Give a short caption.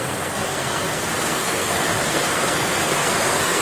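Mountain stream rushing and splashing in small cascades over mossy boulders.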